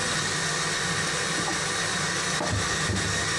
Soundscapes > Indoors
A person is washing dishes in the kitchen. The following equipment was used: Audio-Technica AT2022 microphone, ZOOM F3 recorder.